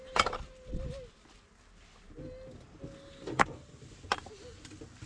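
A person crying in long, held wailing tones, several times over, upset over the family's collapsed home. A few sharp clicks or knocks fall among the cries.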